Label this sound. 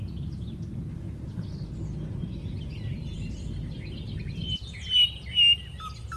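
bird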